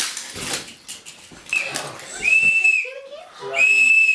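A child blowing a toy whistle: two steady, high-pitched blasts, each under a second long, about a second apart.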